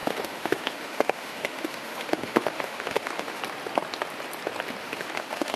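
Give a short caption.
Steady rain pattering on a tent, heard from inside: an even hiss with many sharp, irregular drop hits.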